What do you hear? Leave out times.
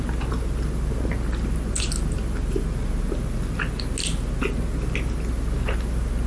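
Close-miked mouth sounds of a person chewing a mouthful of cheesy baked spaghetti: soft, wet smacks and small clicks.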